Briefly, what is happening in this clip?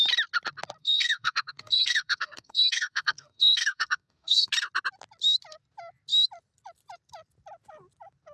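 Grey francolin pair calling.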